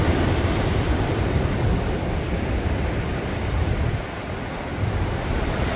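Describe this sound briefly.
Heavy typhoon-driven surf breaking on a rocky shore: a continuous loud rush of water that swells and eases as each set of waves comes in, with a deep low rumble underneath.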